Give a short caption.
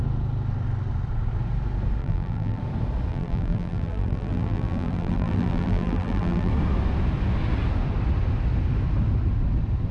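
Steady road and wind noise of a car being driven, with other traffic passing.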